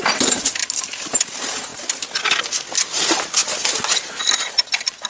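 Scattered light clicks and taps of metal push rods being slid into a small single-cylinder OHV engine and seated on the valve tappets.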